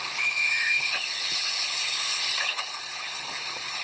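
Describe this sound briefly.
HFW water well drilling rig running: a steady, loud mechanical noise of hiss over engine hum.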